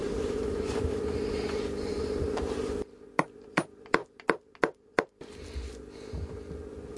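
A steady low hum, then, about three seconds in, six sharp hammer taps a little under half a second apart: small nails being driven to pin a muskrat pelt to a wooden stretching board. The hum comes back near the end.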